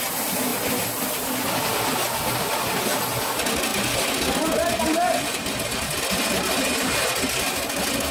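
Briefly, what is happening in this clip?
Metalworking machinery running steadily, with people talking over it.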